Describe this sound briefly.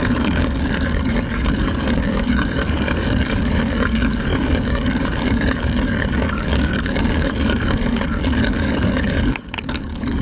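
Wind rushing over the microphone of a handlebar-mounted camera on a moving road bike.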